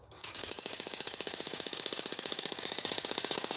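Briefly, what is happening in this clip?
Electric demolition hammer (jackhammer) pounding into rock in rapid, steady blows.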